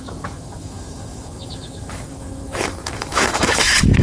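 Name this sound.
cat footsteps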